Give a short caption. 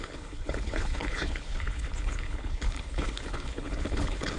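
Trek Remedy 9.7 mountain bike ridden downhill over rough trail: a dense, continuous clatter of tyre, chain and frame knocks and clicks over a steady low rumble.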